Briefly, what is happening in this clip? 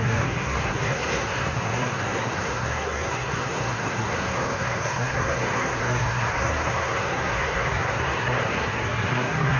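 Fountain jets splashing steadily into the basin, a constant rush of falling water.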